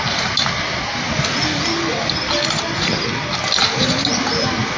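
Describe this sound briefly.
Curry simmering and sizzling in an aluminium pan over a wood fire, with a spatula stirring it. A few sharp clicks.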